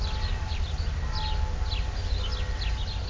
Tempelhofer Feld, Berlin, Deutschland - early summer ambience
light breeze, noon churchbells in the distance, hum of some machines
(Sony PCM D50, Primo EM172)